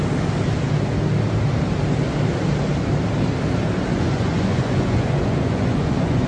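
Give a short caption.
Steady rushing noise of a running biochar production line, its rotating drums, conveyors and motors, with a low hum underneath.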